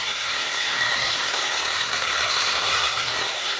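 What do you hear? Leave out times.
Reciprocating saw running steadily, its long metal-cutting blade sawing through a steel weld on a truck's bumper cross member, a low hum under a steady rasp. The blade is old and worn.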